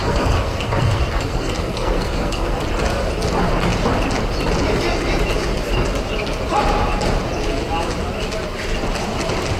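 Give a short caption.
Sounds of an amateur boxing bout in a hall: the boxers' feet stepping and shuffling on the ring canvas with occasional knocks of gloves landing, over voices calling out in the hall.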